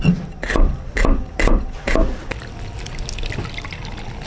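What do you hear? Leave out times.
A metal spoon scraping the seeds and pith out of a halved bitter melon on a wooden board.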